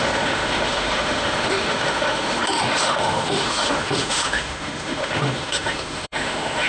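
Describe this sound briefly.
Metal spoon stirring and scraping cooked bottle-gourd greens and dried fish around a metal pot, over a low frying sizzle.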